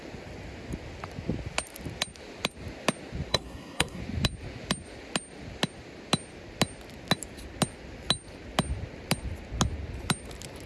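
A geological pick hammer tapping a dark rock nodule held in the hand. About twenty sharp, ringing taps come in a steady rhythm of roughly two a second, starting about two seconds in and stopping shortly before the end.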